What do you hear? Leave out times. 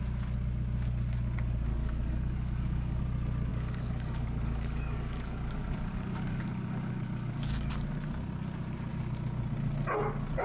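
A vehicle engine runs with a steady low hum.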